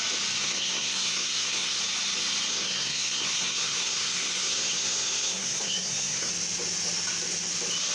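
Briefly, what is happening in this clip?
Automatic transformer core-insertion and taping machine running: its vibratory bowl feeders hum steadily while the small cores and bobbins in them make a constant rattling hiss.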